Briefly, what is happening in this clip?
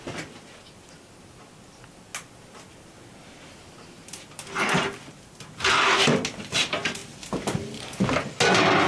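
Soft handling noises and faint clicks as hands stuff fish with herbs on a metal tray.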